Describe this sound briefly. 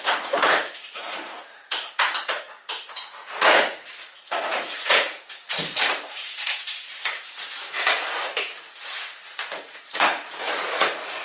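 A large cardboard box being opened by hand.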